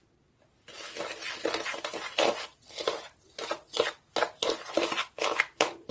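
Metal spoon stirring and scraping a damp mix of sugar, flour and oil in a bowl, in quick repeated strokes that start about half a second in.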